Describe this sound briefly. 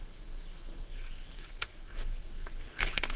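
Benjamin 392S .22 multi-pump pneumatic air rifle being pumped.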